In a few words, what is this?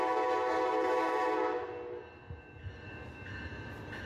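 passenger train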